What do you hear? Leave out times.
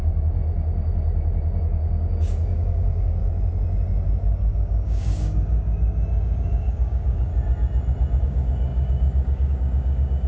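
Union Pacific 4141, an EMD SD70ACe diesel-electric locomotive, running as it rolls slowly along the track: a deep, pulsing rumble with a faint high whine that rises slowly.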